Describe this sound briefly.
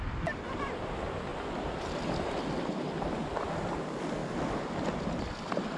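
Surf washing and breaking around shoreline rocks, a steady noisy wash.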